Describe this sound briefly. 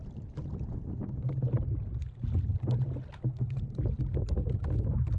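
Wind rumbling on the microphone, with irregular splashing as a hooked narrownose smooth-hound (gatuzo) thrashes at the surface beside a kayak.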